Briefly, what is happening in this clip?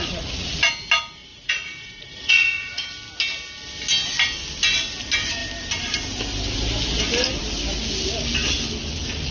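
Chowmein noodles and vegetables sizzling on a large flat griddle while two metal spatulas scrape and strike against it, tossing and chopping the noodles.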